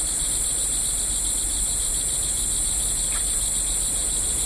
貢寮區福隆村, New Taipei City - Night road
Night road, Traffic Sound, Cicadas
New Taipei City, Taiwan, 29 July 2014, 18:50